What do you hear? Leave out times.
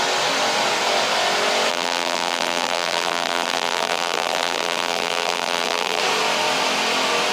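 Gekko InLine Spinner centrifugal concentrator running in its spin-out stage, feed valve closed: a steady machine whir from the drive and the spinning bowl, with an even hiss over it.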